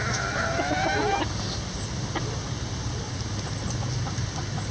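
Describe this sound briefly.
Chickens in a mixed flock calling.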